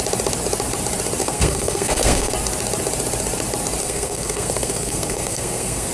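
Rapid light clicking and scraping as a silicone spatula spreads melted chocolate across an aluminium baking pan, in runs of many ticks a second. A knock comes about two seconds in.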